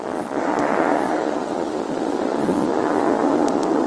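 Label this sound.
rushing noise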